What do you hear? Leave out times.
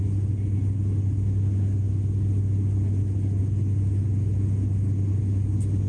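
Cabin drone of an ATR 72-500 turboprop in flight, heard from inside the cabin: a loud, steady low hum from the propellers and engines over a constant rumble.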